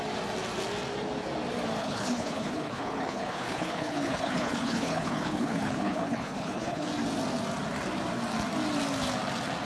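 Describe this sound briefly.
Super late model stock cars' V8 engines running laps of the oval, loud throughout, with one car after another going by and each engine note falling in pitch as it passes.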